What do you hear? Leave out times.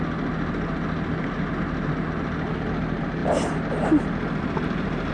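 Steady, even hum of vehicle engines idling, with a few brief faint voices and small knocks over it.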